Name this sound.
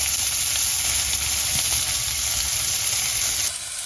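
frying meat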